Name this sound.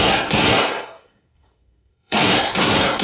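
hammer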